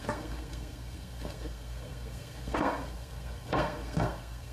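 Three short sharp clicks and knocks from a Garmin DC30 dog tracking collar's parts knocking together as it is handled and taken apart, once a little past halfway and twice more close together near the end.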